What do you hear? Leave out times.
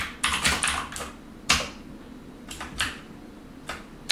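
Typing on a computer keyboard.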